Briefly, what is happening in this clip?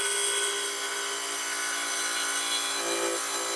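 Small diamond-blade saw cutting a geode, the stone held by hand against the spinning blade.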